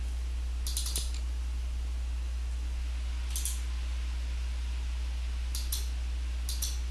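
Computer mouse clicks in small, quick groups a few seconds apart, over a steady low electrical hum.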